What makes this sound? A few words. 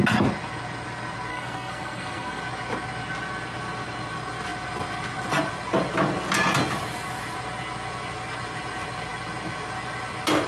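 kitchen cookware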